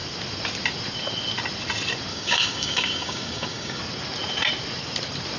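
Wood campfire crackling faintly under near silence, with two sharp pops, the louder about two seconds in and another near four and a half seconds in.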